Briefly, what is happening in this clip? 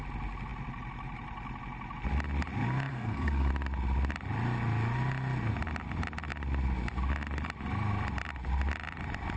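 Motorcycle engine running under way on a dirt and gravel road, with steady wind and road noise.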